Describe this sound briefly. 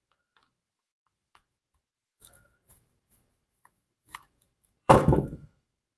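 Small metal clicks and scrapes from a screwdriver working the screws of a Walbro chainsaw carburetor and from handling its parts.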